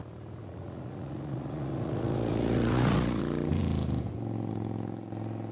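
A motor vehicle driving past: its engine grows louder to a peak about two and a half seconds in, drops in pitch as it passes, then fades away.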